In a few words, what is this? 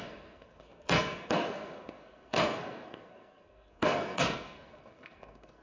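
fireworks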